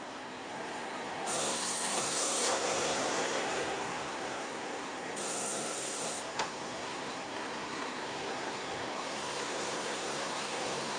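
SEPTA Silverliner IV electric commuter cars rolling past at low speed as the train pulls into the station, their wheel and running noise building. Two loud high-pitched squealing bursts come about one and five seconds in, the second followed by a sharp click.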